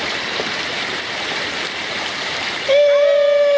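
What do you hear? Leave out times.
Steady rush of a fast-flowing river.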